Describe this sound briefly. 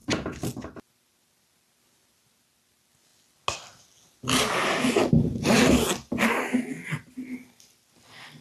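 A plastic spreader scraping and rasping in short strokes as resin is worked over carbon fiber fabric on a glass plate.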